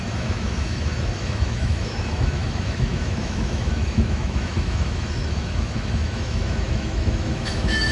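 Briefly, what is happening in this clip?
Freight cars of a trash train rolling past at steady speed.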